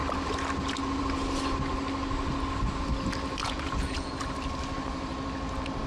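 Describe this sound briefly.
Water sloshing and dripping as a tractor inner tube is pressed down and turned in a tub of water to check it for leaks, with scattered small splashes.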